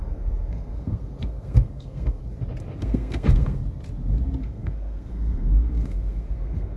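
Car cabin noise while driving in slow town traffic: a steady low rumble of engine and tyres, with a couple of sharp knocks about one and a half and three and a half seconds in.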